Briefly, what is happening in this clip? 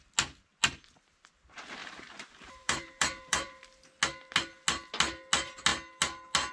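Hammer blows with a metallic ring: a few scattered strikes.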